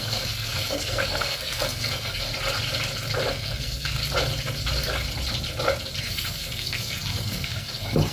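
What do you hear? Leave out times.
Water running steadily.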